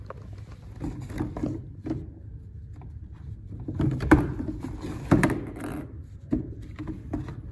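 Wooden table tennis paddles knocking and clattering against each other and a plastic basket as they are handled, in irregular knocks and short rattles, loudest twice around the middle.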